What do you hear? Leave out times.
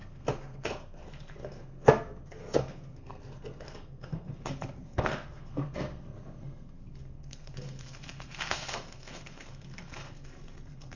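Plastic wrapper and foil card packs being pulled open and handled: scattered crinkles, taps and clicks.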